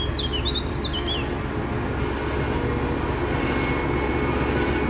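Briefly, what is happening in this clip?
Diesel engine of Czech class 754 locomotive 754 066 approaching, its low drone growing steadily louder.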